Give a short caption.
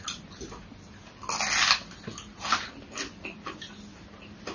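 Biting and chewing crispy fried food close to the microphone.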